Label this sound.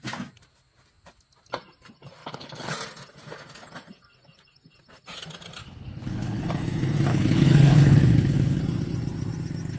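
hand tools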